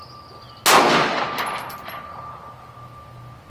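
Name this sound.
pistol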